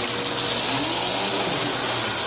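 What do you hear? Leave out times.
Upright bagless vacuum cleaner running steadily over carpet, its motor holding a constant pitch with the brushroll turning.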